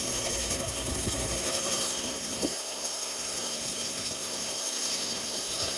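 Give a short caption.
Bowl gouge cutting the outside of a spinning maple bowl on a wood lathe: a steady scraping hiss of shavings over the lathe's running hum.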